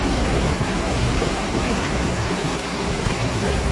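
Heavy rain falling steadily, an even dense hiss, over a flooded street with floodwater running through it.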